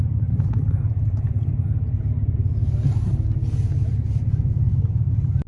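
Steady low vehicle rumble heard from inside a car's cabin, cutting off suddenly just before the end.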